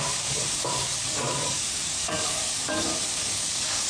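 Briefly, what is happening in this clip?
Steady sizzle of bacon and garlic frying in a pan, with a series of short clinks and knocks from utensils and a chopping board.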